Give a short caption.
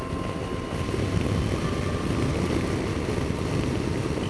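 Yamaha Tracer GT three-cylinder motorcycle under way on a road.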